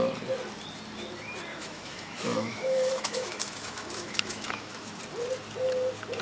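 A pigeon cooing: three phrases of low hooting notes, about three seconds apart.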